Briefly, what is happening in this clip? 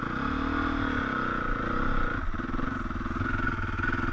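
Dirt bike engine revving up and down as it is ridden over bumpy grass, heard from a helmet-mounted camera, with a few knocks and rattles from the bike.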